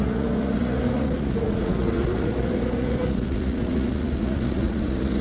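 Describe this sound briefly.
600cc inline-four sportbike engine accelerating through the gears, heard from onboard with wind buffeting the microphone.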